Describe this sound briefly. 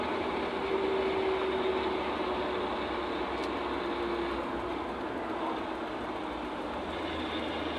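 Cab and road noise of a 1997 Ford Ranger pickup rolling in fourth gear.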